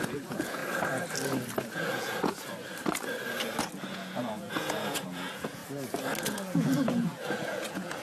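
Voices of people talking, with a few sharp knocks and scrapes, the loudest about three seconds in, as the climber scrambles up rough stone steps.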